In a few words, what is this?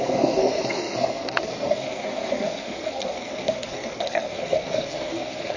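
underwater noise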